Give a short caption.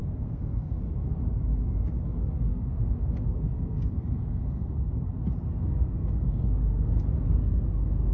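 Steady low rumble of road and engine noise inside the cabin of a moving vehicle.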